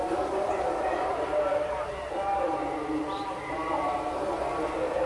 Fanshucuo, Shuilin Township - The sound of the small village radio
The sound of the small village radio, Fish Cargo Market Radio
Zoom H2n MS +XY
Shuilin Township, 雲151鄉道, January 2017